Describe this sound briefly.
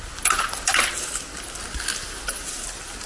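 Bicycles being locked together.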